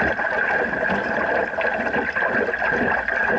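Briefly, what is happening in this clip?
A small sailing dinghy under way: wind noise on the camera microphone and water splashing irregularly against the hull, with a steady high tone running through it.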